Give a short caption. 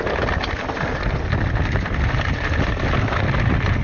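Electric mountain bike ridden over a rough trail.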